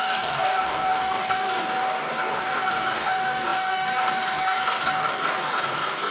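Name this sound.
locomotive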